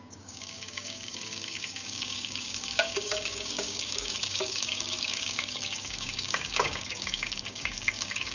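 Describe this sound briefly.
Desi ghee heating in a nonstick pot with a faint sizzle.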